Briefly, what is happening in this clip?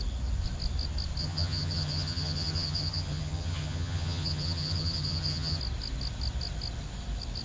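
Insect chirping.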